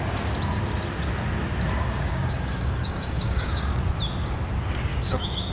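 Songbirds singing over a steady low outdoor rumble: a quick run of short, high, falling notes about two seconds in, followed by more high notes near the end.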